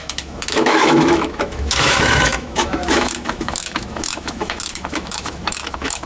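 Ratchet wrench clicking in quick runs as its handle is swung back and forth, unscrewing an automatic transmission's drain plug. Two louder scraping stretches come about one and two seconds in.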